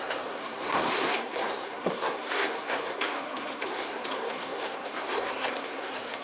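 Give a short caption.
A wooden spoon stirring and scraping a wet flour-and-water yeast dough in a plastic mixing bowl, with irregular scrapes and small knocks against the bowl.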